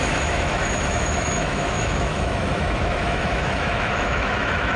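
Victorian T class diesel-electric locomotives running, a steady low diesel rumble with a faint high whine over it.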